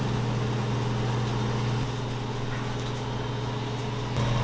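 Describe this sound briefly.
Commercial kitchen sounds: a steady low machine hum with a few sharp knocks and clatters of trays and utensils.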